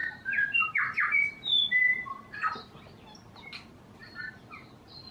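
New Zealand bellbird singing: a quick, loud run of clear notes over the first two and a half seconds, then fainter scattered notes.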